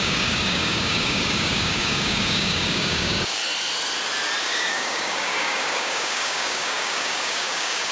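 AV-8B Harrier II's Pegasus turbofan jet engine running loudly, with a deep rumble and whine. About three seconds in, the sound changes abruptly to a thinner jet roar with a whine rising in pitch as the jet goes to takeoff power.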